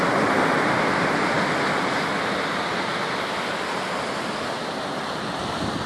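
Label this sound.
ocean waves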